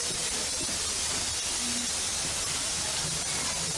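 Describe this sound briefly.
Steam locomotive hissing steam steadily.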